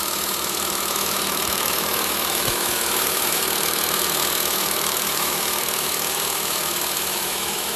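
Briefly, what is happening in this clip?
Robot vacuum running on a tile floor: the steady whirring hum of its suction motor and spinning brushes.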